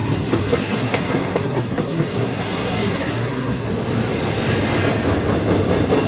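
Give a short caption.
Cars of a doublestack intermodal freight train rolling past: a steady rumble of steel wheels on rail with repeated clicks as the wheels cross rail joints.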